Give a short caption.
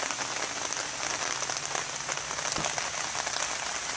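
Rain falling on a parked car: an even hiss dotted with many small drop ticks. It starts abruptly and holds steady throughout.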